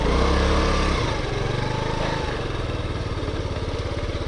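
Yamaha Gear 50cc scooter's four-stroke single-cylinder engine running under way, its pitch rising and falling over the first two seconds as the throttle is worked through a bend, then settling into a steady low putter.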